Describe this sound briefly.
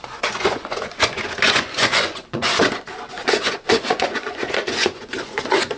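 Cardboard packaging and plastic being handled and shifted, a busy run of irregular rustles, crinkles and light knocks.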